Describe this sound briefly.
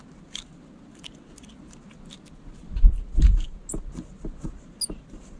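Hands pressing soft modeling clay into a silicone mold against a tabletop: a few dull low thumps.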